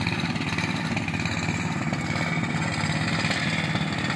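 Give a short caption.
Small engines of a brush cutter and a mini tiller running together at a steady warm-up idle, the brush cutter with a little throttle set.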